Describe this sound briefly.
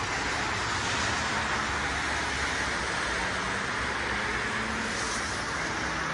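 Steady road traffic noise: a low rumble under an even hiss.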